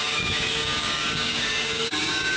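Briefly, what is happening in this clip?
Angle grinder with a thin cut-off disc cutting through a steel barrel, a steady high screech of disc on metal over the motor's whine.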